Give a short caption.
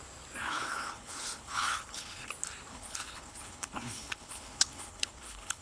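A man eating grilled fish by hand.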